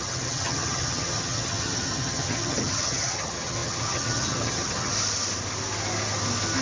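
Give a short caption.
UV flatbed inkjet printer printing.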